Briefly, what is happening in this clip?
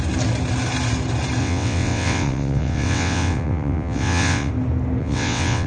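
Steady engine-room machinery drone with a strong low hum.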